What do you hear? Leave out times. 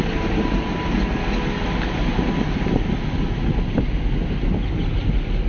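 Car driving along a rough dirt road: steady low road and engine rumble with wind noise on the microphone.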